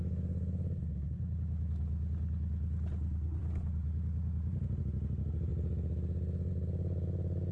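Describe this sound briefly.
Motorcycle engine running steadily at low speed under the rider.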